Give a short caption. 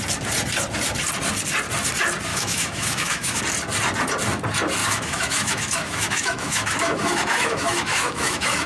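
Body file rasping down lead loaded onto the edge of a steel car bonnet panel, in quick repeated strokes.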